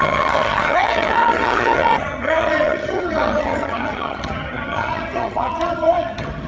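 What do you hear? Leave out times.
Basketball game on an indoor hardwood court: the ball bouncing amid players' running and spectators' shouts and voices, echoing in a large gym.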